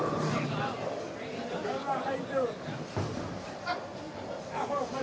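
Indistinct voices talking in a bowling alley, with a single knock about three seconds in.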